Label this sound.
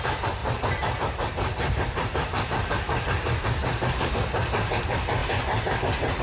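steam locomotive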